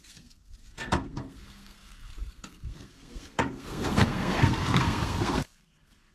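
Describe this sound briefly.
A few heavy wooden thunks as lumber is handled.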